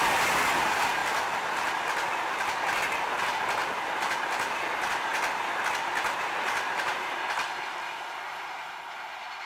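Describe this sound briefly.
The LHB coaches of a passing express train rolling by at speed, its wheels clattering rhythmically over the rail joints.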